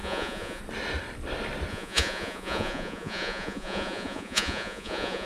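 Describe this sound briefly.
Mountain bike rolling along a dirt trail: a steady rushing, rumbling noise from tyres and air, broken by many sharp clicks and rattles from the bike over bumps.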